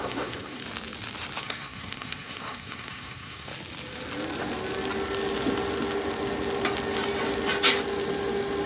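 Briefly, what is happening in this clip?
Sandwich sizzling on a hot buttered flat-top griddle, with a few sharp clicks of a metal spatula against the steel plate.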